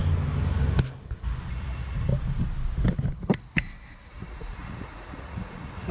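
A vehicle engine's low, steady rumble from street traffic cuts off abruptly about a second in. A few sharp knocks and clicks follow, typical of the camera being handled, over a quieter background hiss.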